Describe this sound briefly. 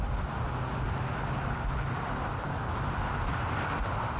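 Jet airliner passing low overhead.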